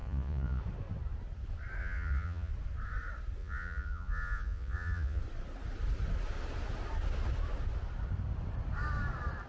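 A crow cawing: a run of five harsh caws, each shorter than the one before, starting about one and a half seconds in, then two more caws near the end, over a low rumble of wind.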